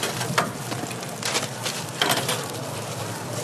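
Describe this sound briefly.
Oil sizzling on a flat griddle as sweet millet pancakes fry, with sharp clicks and knocks of the metal hotteok press and tools against the griddle.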